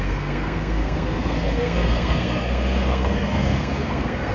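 Low engine rumble of a passing motor vehicle, swelling over the first two seconds and easing off near the end.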